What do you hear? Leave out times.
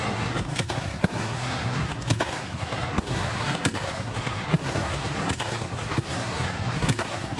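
Fireworks display fired from ground racks of mortar tubes.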